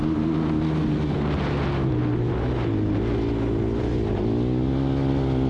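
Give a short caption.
Suzuki LT-R450 sport quad's single-cylinder four-stroke engine running under throttle.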